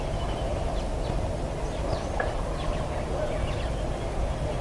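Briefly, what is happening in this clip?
Steady outdoor background hiss with scattered wild animal and bird calls.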